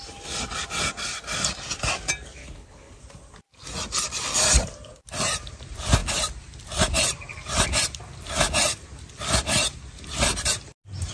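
Steel meat cleaver cutting raw pork belly on a wooden chopping board: a few soft slicing strokes, then steady chops that knock on the board a little over once a second.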